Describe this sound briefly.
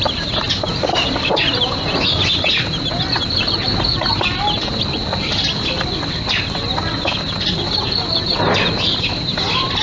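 A hen clucking now and then while her chicks keep up a constant high peeping. Short taps of beaks pecking grain on the feeder tray are scattered throughout.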